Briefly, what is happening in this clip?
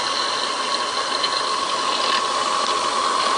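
Small 1930s brass steam turbine running on steam at about 55 psi.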